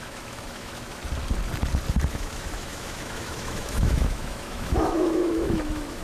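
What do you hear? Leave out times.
Wind rumbling and buffeting on the microphone over a steady hiss.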